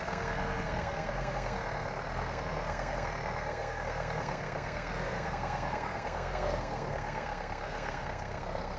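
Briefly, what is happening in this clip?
A vehicle's engine running steadily at low speed as it drives along a rough dirt road.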